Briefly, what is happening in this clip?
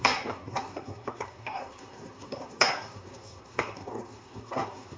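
Stone pestle pounding whole fenugreek, nigella, cumin and coriander seeds in a stone mortar.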